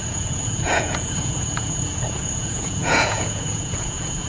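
Night insects trilling steadily in two high, unbroken tones, with two brief rustles about a second and three seconds in.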